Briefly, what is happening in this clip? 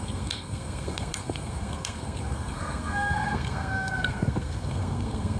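A kitten crunching dry cat kibble.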